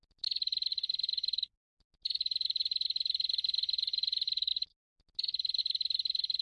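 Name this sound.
prenjak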